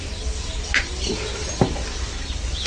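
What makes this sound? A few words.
pliers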